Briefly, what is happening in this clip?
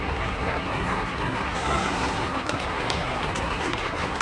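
Heavy rain falling steadily: a continuous even hiss with faint scattered ticks of drops.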